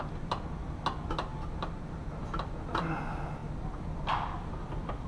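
Irregular metallic clicks and clacks from a Mk3 VW shifter linkage lever being wiggled and pulled to pop it off the relay lever's ball joint, about nine in all, the loudest a little past halfway.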